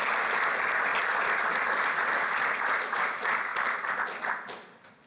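Audience applauding, a dense patter of clapping that thins out and stops about four and a half seconds in.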